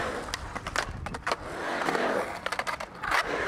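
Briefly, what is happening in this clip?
Skateboards rolling across a concrete bowl, the rolling noise swelling and fading again and again, with many sharp clacks and scrapes of boards hitting and sliding on the metal pipe coping.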